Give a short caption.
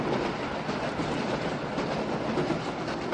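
Passenger train carriage running at speed.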